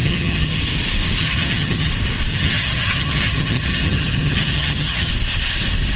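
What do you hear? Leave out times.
Case Quadtrac 620 tracked tractor running under load while it pulls a cultivator and roller: a steady diesel engine note with a high whine.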